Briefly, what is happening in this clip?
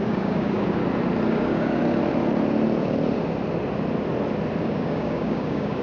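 Motor scooter being ridden through city traffic: its engine note rises and falls as it speeds up and eases off, over steady road and wind noise.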